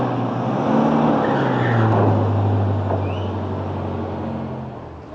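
A pickup truck's engine running as it drives slowly past close by. The sound builds to its loudest about two seconds in, then fades away.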